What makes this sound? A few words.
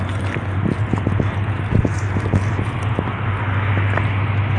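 vehicle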